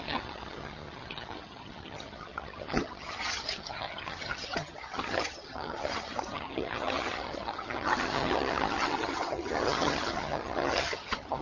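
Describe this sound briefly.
Shallow seawater splashing and sloshing over rocky limestone as someone wades through it, in uneven surges with a few sharp clicks.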